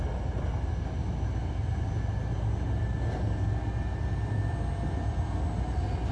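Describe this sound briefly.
Hankyu 1300 series electric train with Toyo IGBT VVVF inverter running at speed: a steady low rumble of wheels on rail with faint steady whining tones from the drive.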